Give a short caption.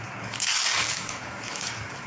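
Plastic packaging crinkling and rustling in irregular bursts as a grey plastic mailer and a clear plastic bag are handled and pulled off a box.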